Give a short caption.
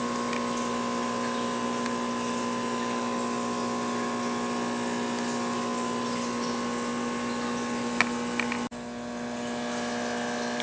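Aquarium pump humming steadily.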